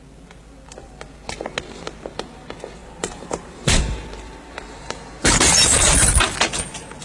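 Glass beer bottles smashing on pavement: a sharp crack about three and a half seconds in, then a louder burst of shattering glass lasting about a second, tinkling away after.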